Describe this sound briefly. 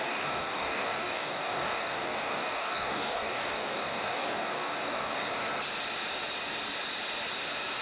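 F-35A Lightning II jet engine idling on the ground: a steady, loud rush with a high whine.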